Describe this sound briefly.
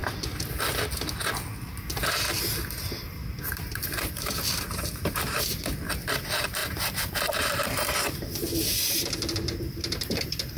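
Hand wire stripper being worked on a thin automotive wire: scattered small clicks and scrapes of the jaws and handles closing and the insulation pulling off.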